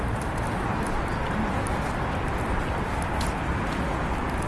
Guggenheim Museum front stairs.
people arguing, discussing dogs too ... and also people walking or running.
Recorded ZOOM H4N 25-01-2010 18:45
España, European Union, 26 January 2010, 23:48